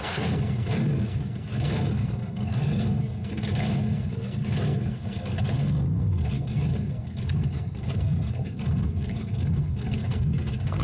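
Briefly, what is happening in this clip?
Car engines running and revving.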